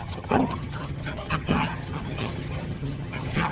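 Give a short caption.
Poodles playing, giving a few short pitched dog vocalizations spread through the clip.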